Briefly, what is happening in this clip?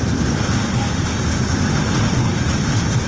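Loaded container freight wagons rolling past at speed: a steady rumble of steel wheels on the rails.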